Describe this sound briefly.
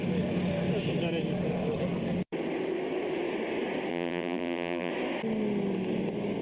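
Superbike racing motorcycle engines revving up and down through the gears as the bikes pass, across several cut-together shots.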